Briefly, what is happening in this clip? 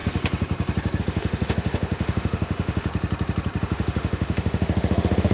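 Motorcycle engine running, growing louder in several stretches as the rider pulls away and rides off, with quieter running in between. Each louder stretch is the clutch being let out with light throttle at the clutch's engagement point.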